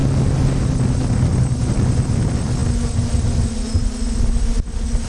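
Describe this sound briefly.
Small multirotor drone's electric motors and propellers humming steadily in flight, heard from the drone's own on-board camera.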